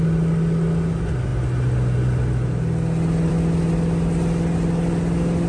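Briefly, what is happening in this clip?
2003–04 Ford Mustang SVT Cobra's supercharged 4.6-litre V8 running at a steady highway cruise, heard from inside the cabin.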